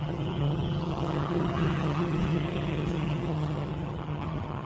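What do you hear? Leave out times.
Street traffic on a snowy road.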